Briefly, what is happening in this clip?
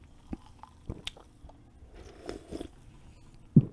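A person drinking canned Coke close to a microphone: gulping and swallowing sounds from the throat.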